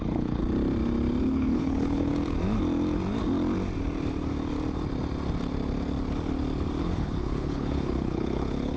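Dirt bike engine running while being ridden, its revs rising and dipping a little between about one and a half and three and a half seconds in, then holding fairly steady.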